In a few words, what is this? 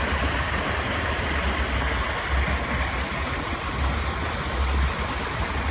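water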